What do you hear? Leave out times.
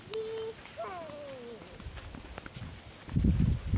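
A toddler's wordless babbling: short high calls, several of them sliding down in pitch.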